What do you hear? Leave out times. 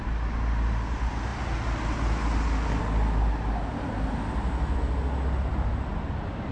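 Road traffic: cars driving past on the street, a continuous low rumble that swells and eases as vehicles come and go.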